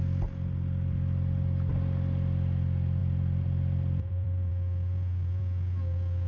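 Ventrac 4520 compact tractor running steadily, with a thin steady whine above the engine. About three and a half seconds in, the engine note changes suddenly, losing its higher tones, then carries on lower and steady.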